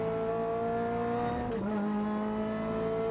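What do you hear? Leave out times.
Renault Clio Cup race car engine heard from inside the cabin, under racing load.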